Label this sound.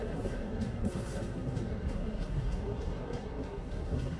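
train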